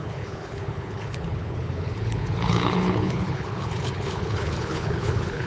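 Steady low hum of road traffic, getting louder about two and a half seconds in as a vehicle passes, with a few small clicks of the handheld camera being handled.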